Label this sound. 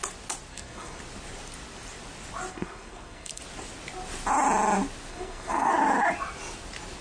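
puppy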